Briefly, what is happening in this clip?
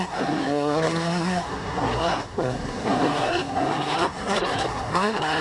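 Motocross bike engine heard from on board, revving up, holding and easing off repeatedly as the rider accelerates and shifts gear. Other bikes' engines are close ahead.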